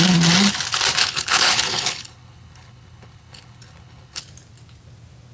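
A thin translucent sticker sheet crinkling and rustling as it is handled, with a sharper crackle about one and a half seconds in. The rustling stops about two and a half seconds in, leaving only a few faint taps.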